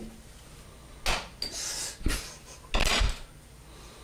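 Handling noise: a few short knocks and rustles, the loudest about two and a half seconds in.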